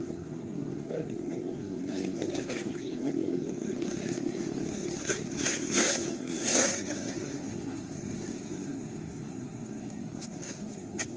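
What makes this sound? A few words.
tarp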